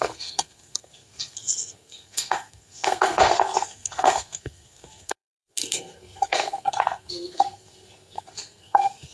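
Hands pulling leaves off fleshy pirandai (veld grape) stems and cutting the stems with a knife on a woven tray: scattered snaps, clicks and rustles, busiest about three seconds in.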